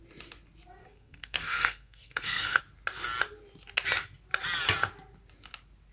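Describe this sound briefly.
Small electric gear motor of an RC toy wheel loader whirring in about six short bursts as it works its arm and bucket.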